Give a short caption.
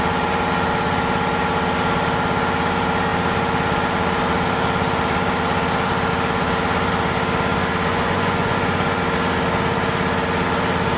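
Walter GK 880 electric piston air compressor running steadily, an even mechanical drone with a fast regular pulse as it pumps up its 500-litre receiver tank.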